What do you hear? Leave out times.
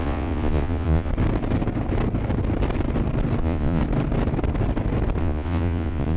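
Harley-Davidson Sportster's air-cooled V-twin running steadily at highway cruising speed, heard from the rider's seat with wind noise on the microphone.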